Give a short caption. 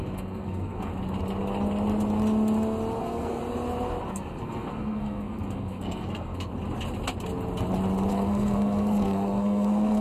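Inside a 1991 BMW 318is E30 rally car fitted with a 2.5-litre BMW M50 straight-six, driven hard on a gravel stage.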